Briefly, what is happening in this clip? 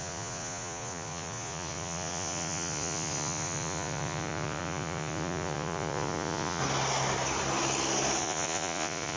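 Road traffic: a steady low engine hum with vehicles swelling past several times.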